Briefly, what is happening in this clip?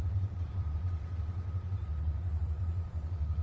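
Diesel-electric freight locomotive approaching slowly, its engine a steady low rumble.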